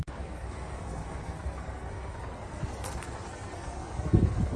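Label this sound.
ambient noise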